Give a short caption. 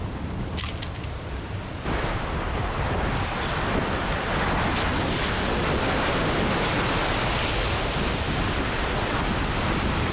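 Wind buffeting the microphone.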